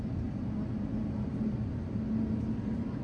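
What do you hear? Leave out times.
Cabin rumble of an Airbus A350-900 standing still on the taxiway with its Rolls-Royce Trent XWB engines at idle: a steady low drone with a hum.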